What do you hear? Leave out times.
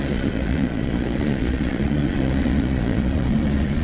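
Norfolk Southern manifest freight train rolling past.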